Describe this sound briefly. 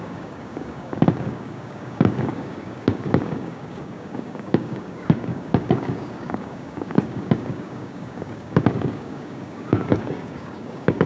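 Aerial firework shells bursting about a kilometre away.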